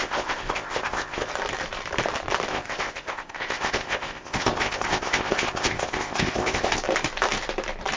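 Plastic shaker bottle of powdered drink mix and water being shaken hard: a fast, continuous rattling and sloshing clatter that briefly eases off about three seconds in, then carries on.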